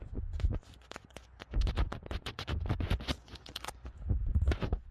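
Footsteps crunching through fresh snow on grass, each step a cluster of crackles over a low thud, close to the microphone. The steps come irregularly and are densest near the middle.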